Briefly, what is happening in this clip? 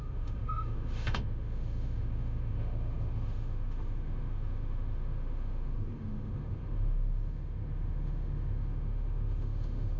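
Cat 313 excavator's diesel engine running under load as the hydraulics work.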